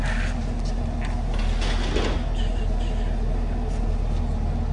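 Chevrolet Camaro LT1's 6.2-litre V8 idling steadily, with a couple of brief knocks about half a second and one and a half seconds in.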